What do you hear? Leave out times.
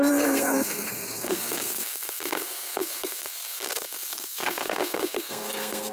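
Oxy-fuel cutting torch hissing and crackling as it cuts through steel plate, with many sharp crackles over the steady rush of the flame.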